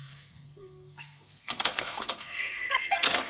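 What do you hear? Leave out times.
A goat's hooves knocking and clattering on a wooden crate as it jumps onto it.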